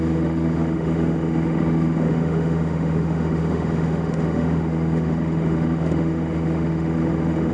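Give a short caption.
Single-engine light airplane's piston engine and propeller running steadily, heard from inside the cockpit as a constant drone.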